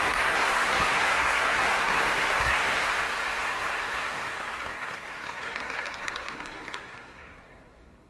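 Studio audience applauding, the clapping fading away through the second half and dying out near the end.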